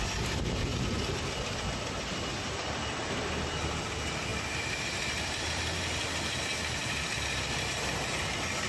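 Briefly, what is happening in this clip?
Small textile braiding machine running steadily: a continuous mechanical whir from its motor and spinning central spindle.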